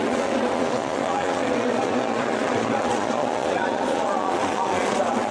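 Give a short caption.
Slingshot dirt race cars' small engines running at speed as they lap the track, a steady, loud drone of engine noise with pitch wavering as cars pass.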